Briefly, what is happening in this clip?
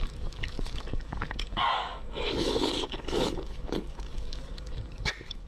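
Close-miked mukbang eating sounds: wet lip smacks and mouth clicks as soft fatty fish is sucked off the bones and chewed.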